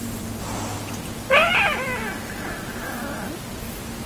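A very young kitten meowing once, a short call that falls in pitch, about one and a half seconds in.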